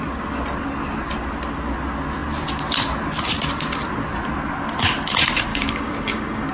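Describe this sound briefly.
Handling noise: scattered light clicks and rustles as a short USB-C cable and plastic packaging are moved about on a desk.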